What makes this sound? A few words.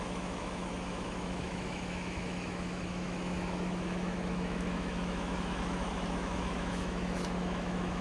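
truck engine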